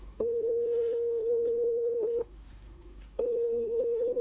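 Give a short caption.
Telephone ringback tone on a smartphone's speakerphone.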